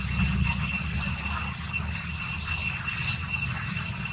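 Steady high-pitched buzzing of insects in the trees, with a low rumble underneath.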